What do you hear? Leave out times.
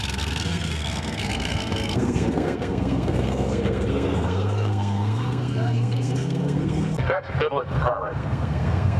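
Drag-race cars' engines running and revving in the staging lanes.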